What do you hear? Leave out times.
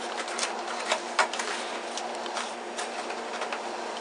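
Irregular light clicks and crackles of plastic covering film on a model airplane's wing as it is handled and pressed with a small hand iron, over a faint steady hum.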